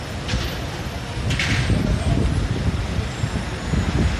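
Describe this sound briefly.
City road traffic.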